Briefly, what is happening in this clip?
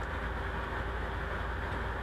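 Loud, steady rushing noise with a faint constant hum running through it; no voices.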